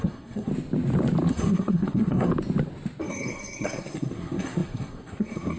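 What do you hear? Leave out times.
Footsteps walking along the hard floor of a corrugated-steel-lined tunnel, an irregular run of short knocks.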